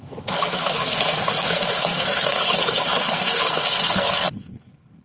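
Mountain river water rushing steadily. It starts suddenly about half a second in and stops suddenly about four and a half seconds in.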